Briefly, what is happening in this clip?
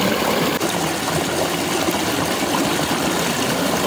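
Shallow creek rushing over rocks.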